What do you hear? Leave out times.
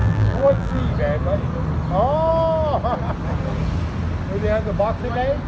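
City street traffic: passing cars give a steady low rumble, with scattered voices nearby.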